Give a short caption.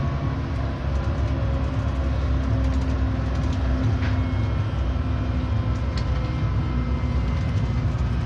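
Stadler Citylink Class 399 tram-train running along the main line, heard from inside the driver's cab.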